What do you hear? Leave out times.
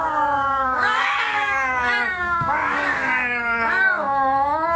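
Human voices imitating cats: long, overlapping caterwauling yowls with the pitch sliding up and down.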